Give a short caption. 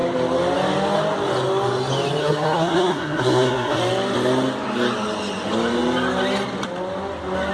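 Car engines revving hard, their pitch rising and falling again and again, with tyres squealing and spinning on concrete as the cars do donuts and burnouts, making tyre smoke.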